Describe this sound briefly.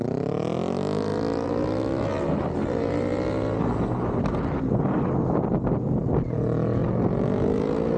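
Motorcycle engine running under way.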